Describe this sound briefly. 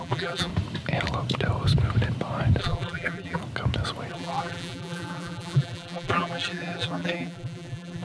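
Hushed whispering, with small rustles and clicks in between.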